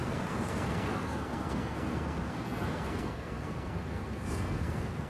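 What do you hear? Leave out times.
Steady road traffic noise from passing cars.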